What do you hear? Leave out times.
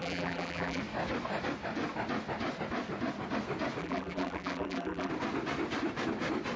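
Two steam locomotives double-heading a passenger train as it pulls away.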